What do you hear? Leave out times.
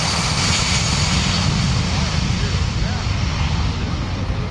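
Boeing C-17 Globemaster III's four turbofan engines at takeoff thrust during a short-field takeoff roll.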